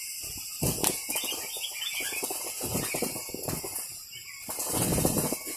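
A bird's wings flapping in quick fluttering bouts, starting about a second in and picking up again near the end, with a few short chirps early in the first bout.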